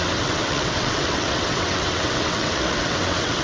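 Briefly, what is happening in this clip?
Waterfall: a steady rush of white water pouring over a drop in a creek, unchanging throughout.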